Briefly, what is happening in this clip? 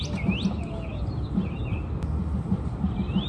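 A songbird singing two phrases of quickly repeated, upward-sweeping whistled notes.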